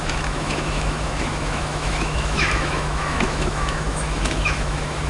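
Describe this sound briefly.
Hand drill with a spade bit boring into a timber raised-bed board.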